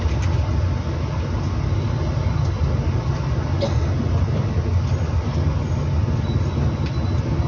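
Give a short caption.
Steady low background rumble with a hiss above it, even and unbroken throughout.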